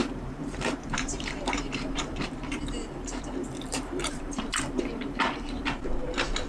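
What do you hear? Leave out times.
Crispy bites and chewing of deep-fried seaweed rolls (gimmari).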